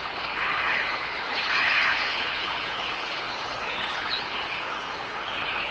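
A crow cawing three times, with a short high chirp from a small bird about three and a half seconds in.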